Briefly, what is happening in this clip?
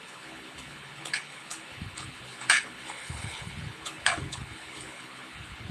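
Close-miked eating sounds: chewing mouthfuls of pancit canton instant noodles and fried egg, with a few sharp clicks of a metal fork against the frying pan.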